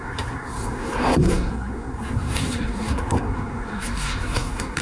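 Pages of a glossy booklet being turned and handled, with a sharp thump about one and a half seconds in and a lighter knock a couple of seconds later.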